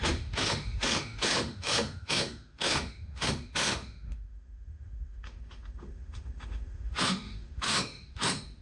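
Ryobi cordless impact driver run in short trigger pulses, about ten in quick succession, then after a pause three more near the end, driving T40 Torx screws into the plastic fascia. The pulses are kept short so as not to over-tighten the screws into plastic.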